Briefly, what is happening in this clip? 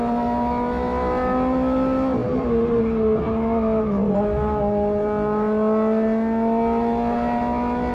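Renault Twingo 1.2 8v four-cylinder engine heard from inside the cabin at high revs, pulling hard with its pitch climbing slowly.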